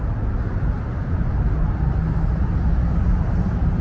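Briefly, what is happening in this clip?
Golf driver striking a ball off the tee.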